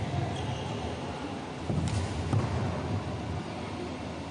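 Badminton racket strikes on a shuttlecock: sharp cracks at the start and about two seconds in, over a steady low rumble.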